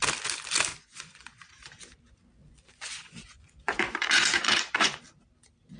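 A deck of tarot cards being shuffled by hand, in irregular bursts of card noise; the longest and loudest comes about three and a half seconds in.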